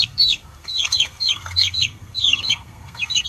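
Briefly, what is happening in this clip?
Month-old Saigon × Pama crossbred chicks peeping nonstop as they feed.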